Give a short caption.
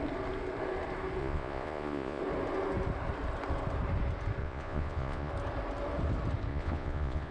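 Wind buffeting the microphone of an action camera on a moving mountain bike, a continuous rough rumble.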